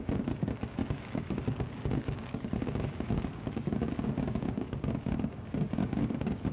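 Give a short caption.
Ground fireworks barrage of the Kerala vedikkettu kind: an unbroken, rapid-fire stream of firecracker bangs and crackling, loud throughout with no pauses.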